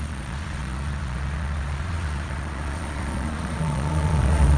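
A semi truck pulling a box trailer approaches and passes below on a wet highway: diesel engine drone and tyre hiss on wet pavement, growing louder to a peak near the end.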